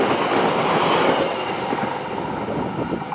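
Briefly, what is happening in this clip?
CC 206 diesel-electric locomotive and its passenger carriages passing close at speed: a dense, loud rumble and clatter of wheels over the rails.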